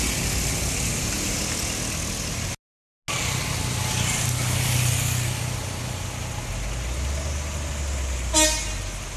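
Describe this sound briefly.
Heavy trucks, cars and motorcycles in slow traffic, their engines running with a steady low drone.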